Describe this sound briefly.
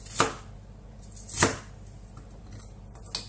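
Knife slicing a red onion on a plastic cutting board.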